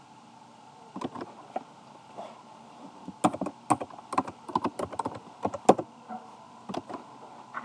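Keystrokes on a computer keyboard: a few scattered clicks, then a quick run of about a dozen keys in the middle, and a few more near the end.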